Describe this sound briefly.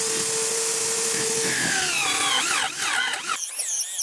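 Drill press boring holes in a wooden plank with large wood-boring bits: a motor whine that wavers in pitch as the bit bites into the wood. The tone changes abruptly several times between stretches of steady running and cutting.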